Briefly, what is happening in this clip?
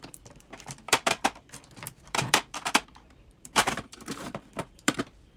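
Plastic makeup compacts, palettes and pencils clacking and tapping as they are set into the drawers of a clear acrylic organizer: many quick, irregular clicks and knocks.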